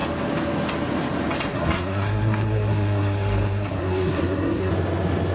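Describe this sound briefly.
Vögele asphalt paver running at work.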